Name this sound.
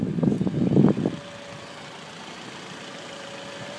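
car engine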